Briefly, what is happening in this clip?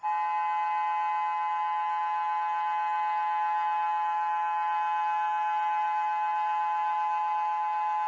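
TOA Signal outdoor warning siren being tested, sounding a loud, steady horn-like tone that does not rise or fall.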